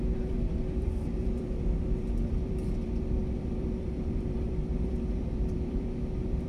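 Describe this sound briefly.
Jet airliner cabin noise while taxiing onto the runway: a steady low engine rumble with a constant hum, easing slightly quieter over the stretch.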